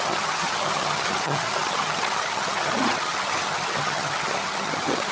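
Steady rushing noise like running water, with a few sharp slaps and knocks as water-filled plastic bags are shifted on a wet floor. The loudest knock comes about a second in, another near the end.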